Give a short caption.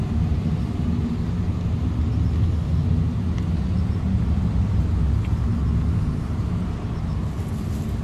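Steady low rumble of road traffic.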